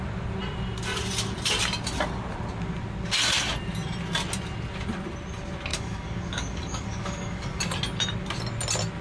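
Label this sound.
metal clinks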